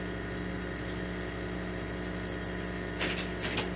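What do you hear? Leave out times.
Steady electrical hum and machine drone made of several fixed tones.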